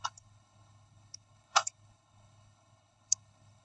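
A few sharp computer mouse clicks, spaced irregularly, with the loudest near the start and about two seconds in, over near silence with a faint steady low hum.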